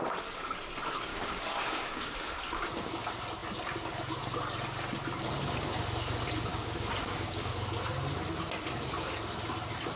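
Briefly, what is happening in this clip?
Water running and splashing.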